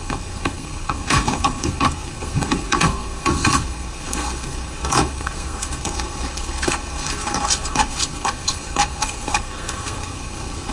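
Irregular light metallic clicks and taps of nippers working a brass coaxial cable connector loose from a cable box's steel back panel, with two louder clicks, about a second in and about five seconds in.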